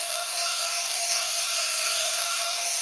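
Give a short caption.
Homemade mobile sawmill's electric-motor-driven circular saw blade ripping lengthwise through a log: a steady whine under the constant rasp of the cut.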